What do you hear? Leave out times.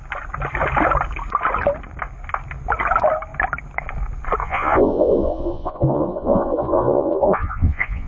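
Muffled splashing and gurgling water with irregular bubbly clicks as a hooked bass thrashes at the surface, heard through an underwater camera.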